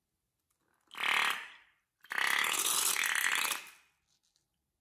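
Slime-filled rubber balloon being squeezed empty through its neck, the slime and air forcing out past the rubber lips. There are two squirts: a short one about a second in, then a longer buzzing one of nearly two seconds.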